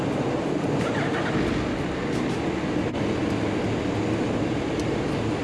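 Steady mechanical rumble echoing around a ferry's enclosed vehicle deck, from the ship's machinery and the vehicles running in the hold.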